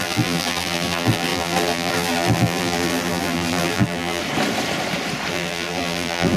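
Water sloshing and splashing as a dog swims out across a pond, growing fainter as it moves away, with a few soft low thumps.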